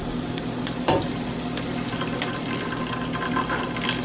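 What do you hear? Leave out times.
Thin stream of cloudy water poured from a glass into a stainless-steel pot of cooked ramen noodles, trickling onto the noodles.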